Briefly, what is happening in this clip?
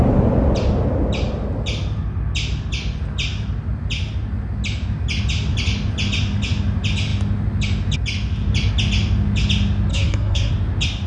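A small bird chirping.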